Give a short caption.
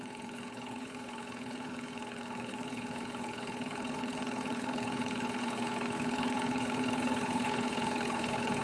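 Sears Tower home-movie projector running with film going through it.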